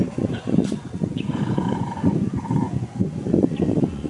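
A dog growling in a low, rough rumble, with a thin higher tone in the middle of it.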